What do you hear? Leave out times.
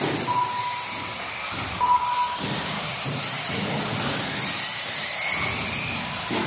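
Electric 4WD RC buggies racing on an indoor carpet track, their motors whining high and rising and falling in pitch as they speed up and slow down, over tyre and chassis rumble and knocks in a reverberant gym. Short beeps at one steady pitch sound a few times.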